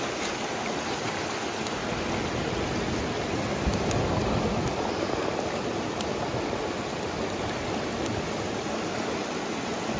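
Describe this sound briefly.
Mountain stream rushing steadily over rocks.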